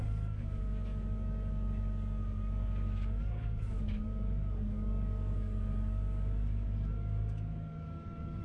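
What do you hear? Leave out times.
Volvo EWR150E wheeled excavator at work: its diesel engine runs steadily under load, with a whine that dips and bends slightly in pitch now and then. A few short knocks sound over it.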